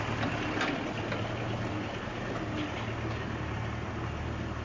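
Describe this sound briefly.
Steyr 50 tractor's diesel engine running steadily as the tractor drives.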